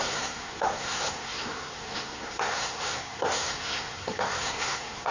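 Chalk writing numerals on a blackboard: scratchy strokes with about six sharp taps as the chalk strikes the board.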